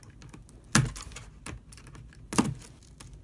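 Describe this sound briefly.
Cardboard shipping box being opened by hand: tape and cardboard tearing and scraping as the flaps are cut and pulled back, with scattered sharp clicks and knocks.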